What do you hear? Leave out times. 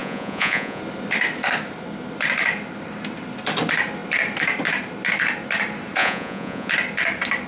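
A 3.5-inch floppy disk pushed into the drive of a Commodore PC30-III with a short clatter.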